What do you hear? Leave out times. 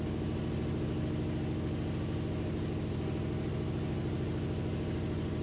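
GE top-load washer (GTW720BSN0WS) running steadily in the last minutes of its cycle: a constant motor and drum hum with several steady low tones, typical of the final spin.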